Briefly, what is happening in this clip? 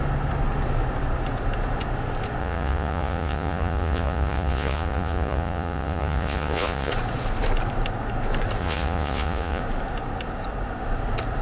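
2016 Toyota Tacoma TRD pickup crawling along a dirt road, heard from inside the cab: a steady low engine hum and tyre noise.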